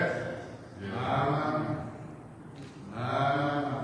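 A man's voice in three drawn-out phrases of about a second each, held on a steady pitch in a chant-like way rather than in quick speech.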